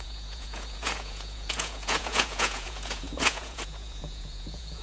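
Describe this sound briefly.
Steady insect drone of the forest, with sharp snaps and crackles of twigs, leaves and vines as a person pushes through undergrowth and pulls at saplings.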